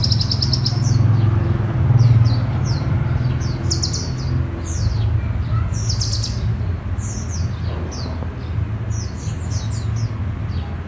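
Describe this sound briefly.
Caged red sunbirds singing.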